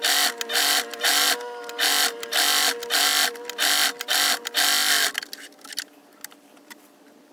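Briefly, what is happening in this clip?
Domestic Singer sewing machine stitching in short stop-start runs as the foot pedal is pressed and released.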